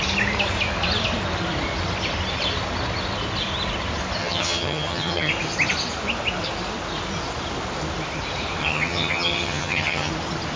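Small birds chirping in short clusters of quick, high notes, over a steady low background hum.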